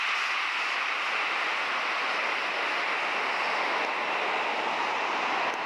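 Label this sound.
jet engine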